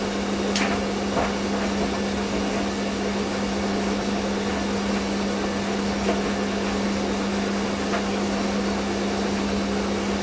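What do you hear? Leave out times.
A steady low hum over a constant background hiss, with a few faint clicks.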